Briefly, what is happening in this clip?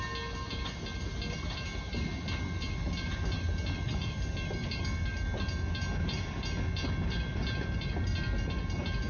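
Narrow-gauge wooden passenger cars rolling past at a grade crossing: a steady low rumble with rapid, regular clicking of wheels over the rail joints, and thin steady high ringing tones over it.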